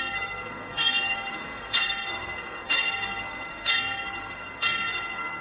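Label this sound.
crossing bell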